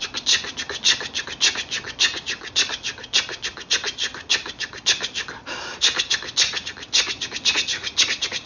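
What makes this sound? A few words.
train imitation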